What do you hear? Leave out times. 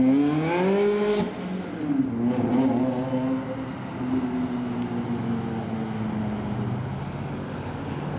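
Ferrari 360 Spider's 3.6-litre V8 with an aftermarket sport exhaust accelerating away.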